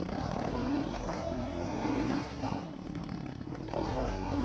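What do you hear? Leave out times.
Motocross bike engine revving hard and backing off over and over as it is ridden round a dirt track, its pitch rising and falling with the throttle.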